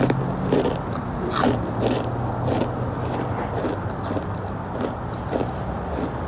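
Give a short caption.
Takis rolled tortilla chips being bitten and chewed.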